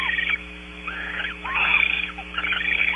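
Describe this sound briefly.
A barn owl pair calling while mating in a tree-cavity nest.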